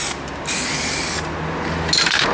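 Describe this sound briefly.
Aerosol spray can of MOTIP primer hissing as a coat is sprayed over a steel wheel.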